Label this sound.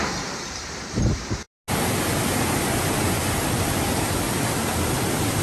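storm and floodwater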